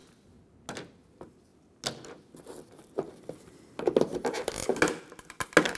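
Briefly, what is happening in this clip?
Plastic trim tool prying and scraping under a truck's roof marker light that is stuck fast on its gasket adhesive: irregular clicks and knocks of plastic on plastic and metal.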